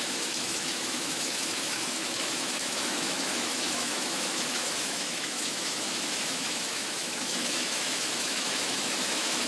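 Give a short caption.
Heavy wind-driven rain pouring down in a violent storm.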